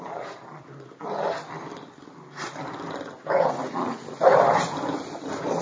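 Two dogs, an English bulldog and a small white dog, growling in irregular bursts while tugging on a rope toy.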